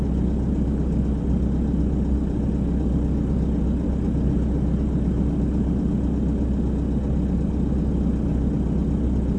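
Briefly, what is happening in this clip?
Volvo EWR150E wheeled excavator's diesel engine running steadily, a constant low drone heard from inside the cab as it works.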